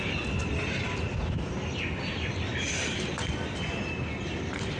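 Birds chirping over steady outdoor background noise, with a couple of sharp clicks about three and a half and five seconds in.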